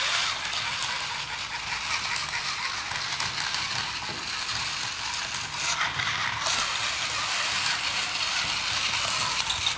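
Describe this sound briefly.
Small electric gear motors and plastic tracks of a tracked line-following robot whirring steadily as it drives along the line.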